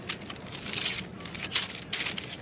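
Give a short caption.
An old comic book's paper pages being ripped apart by hand, a rapid series of sharp tearing rips.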